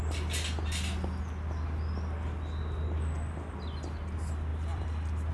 London, UK, Vauxhall Park - Binaural Recording, Vauxhall Park.
Recorded at 17:30, Binaural Recording into a Zoom H4n, a sunny-ish day, the beginning of spring. Unedited as i wanted to capture the sound as is without extra processing/editing. I walk through the park everyday to work and think there is a good collage of sounds within and around the park.
9 March 2017, 17:30